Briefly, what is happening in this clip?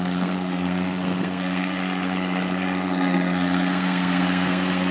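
Massey Ferguson 1200 tractor's six-cylinder diesel engine running steadily under load while pulling a plough. It grows gradually louder as the tractor approaches.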